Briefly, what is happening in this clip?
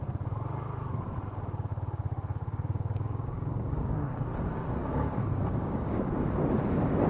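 Yamaha Exciter 150's single-cylinder four-stroke engine running steadily as the motorcycle rides along a rough dirt track.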